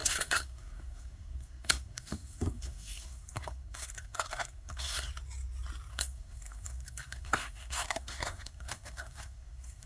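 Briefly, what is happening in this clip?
Playing cards slid and worked under the edge of a Samsung Galaxy S20's glass back to slice through its adhesive.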